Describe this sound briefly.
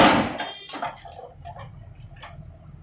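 JCB backhoe loader's diesel engine running while its rear bucket works broken concrete.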